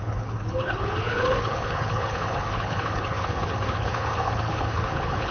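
Electric bike's rear hub motor spinning the raised rear wheel: a whine that rises in pitch over about the first second as the motor speeds up, then holds steady without cutting in and out. The pedal-assist sensor's magnet ring has just been replaced to cure the motor's on-off surging.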